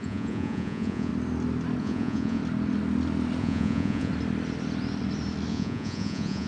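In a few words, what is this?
engine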